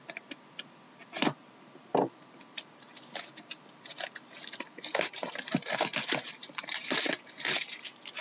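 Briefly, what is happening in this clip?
Silver foil wrapper being torn and crumpled off a trading-card box, crinkling and crackling in two long spells, with scattered clicks and a few knocks as the box is opened and handled.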